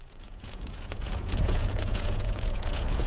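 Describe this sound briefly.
Rain hitting a moving vehicle's windshield and body, heard from inside the cab, over the steady low rumble of the vehicle driving on a gravel road.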